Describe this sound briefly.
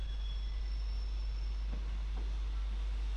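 Freight wagons moving at walking pace through station tracks, over a heavy low rumble.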